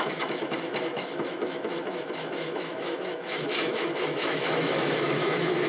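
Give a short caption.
SC2 mini lathe facing a 76 mm aluminium bar: the lathe runs.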